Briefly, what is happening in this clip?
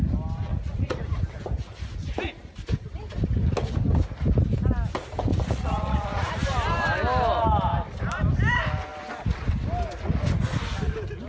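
Soft tennis play: scattered sharp pops of rackets striking the soft rubber ball over a steady low wind rumble on the microphone.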